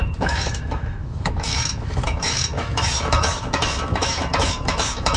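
Repeated metal clinks and taps, about three a second, as a ratchet and socket extension work a bolt right beside a thin stainless steel exhaust pipe, with a ringing note between the strokes; it sounds like a tin can.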